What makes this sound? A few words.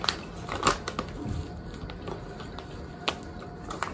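kettle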